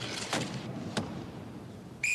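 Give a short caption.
Ice hockey game sound: steady arena noise with a few sharp knocks of players slamming into the boards.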